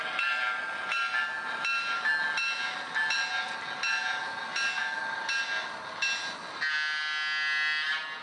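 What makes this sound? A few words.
model train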